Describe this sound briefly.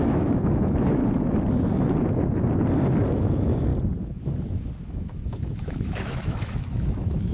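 Wind buffeting the microphone on open water: a steady low rumble, broken several times by short bursts of hiss.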